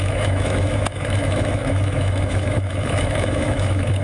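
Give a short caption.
Steady low rumble of wind and road vibration on a seat-post-mounted GoPro Hero 2 as the bicycle rolls along, broken by a few sharp knocks as the mount is jarred over bumps.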